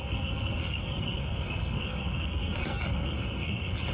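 Crickets chirring steadily, with one sharp click about three seconds in.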